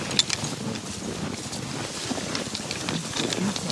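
Footsteps crunching through snow at a walking pace, with small irregular crunches.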